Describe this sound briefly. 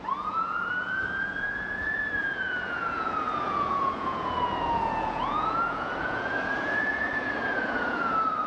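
Siren of a Mercedes-Benz Econic turntable ladder fire engine on an emergency call.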